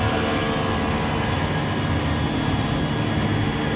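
INDEX G 200 CNC lathe running behind its closed guard window, a steady machine hum with several constant tones over a low rumble.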